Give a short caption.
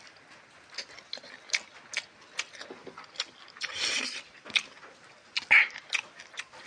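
Close-up eating sounds: a person chewing mouthfuls of rice and meat curry eaten by hand, with irregular wet lip smacks and clicks and a few louder smacking bursts.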